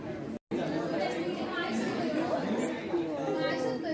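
Indistinct chatter of several students talking at once in a lab room, with no single clear voice. The sound cuts out completely for a moment about half a second in, then the chatter resumes a little louder.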